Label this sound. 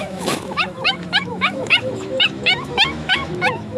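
puppy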